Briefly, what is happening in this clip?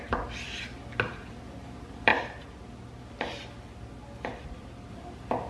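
Knife chopping cooked chicken on a wooden cutting board.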